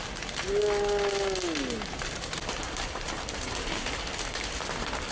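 Fireworks crackling with many scattered pops. About half a second in comes a pitched, whistle-like tone that holds briefly and then falls away in pitch.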